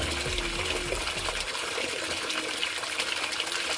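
Shallow stream flowing over rocks, a steady rushing of water, with a low rumble that stops about one and a half seconds in.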